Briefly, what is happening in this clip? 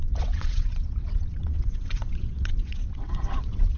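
Fish splashing and flopping in shallow muddy water as they are grabbed by hand, with scattered wet slaps and sloshes over a steady low rumble of wind on the microphone.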